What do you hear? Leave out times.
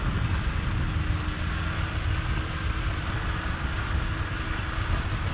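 Steady wind noise on the microphone of a moving electric scooter (a Kaabo Mantis 10 Pro), with a faint steady hum from the scooter's motor under it.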